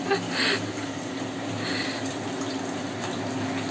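Steady rushing noise of a gas burner under a pan of simmering mutton curry, with a low hum running under it. There are a few light knocks in the first second.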